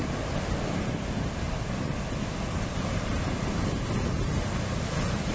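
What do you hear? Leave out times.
Ocean surf breaking and washing in.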